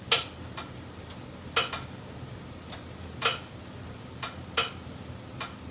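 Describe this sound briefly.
Logs crackling in a closed wood-burning stove.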